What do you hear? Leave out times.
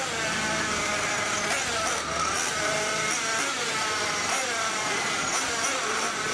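Several 1/8-scale nitro RC buggy engines running at once, their high-pitched whines rising and falling as they rev and back off.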